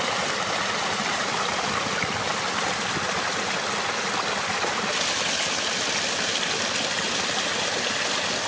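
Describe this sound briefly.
Water pouring from clay-pot spouts in a mud wall and splashing into a pool, a steady rushing and splashing.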